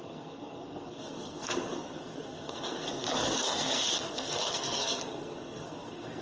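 A short run of close scraping and rustling, a couple of seconds long with several sharper scratches, after a single click; a steady low hiss runs underneath.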